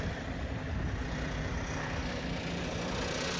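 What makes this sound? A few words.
diesel engine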